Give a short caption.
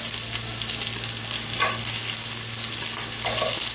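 Sliced onions dropped into hot sunflower oil with whole spices.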